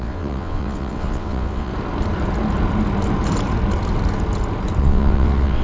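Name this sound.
vehicle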